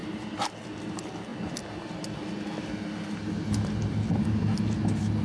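A steady low engine hum, growing louder about three and a half seconds in, with scattered light clicks over it.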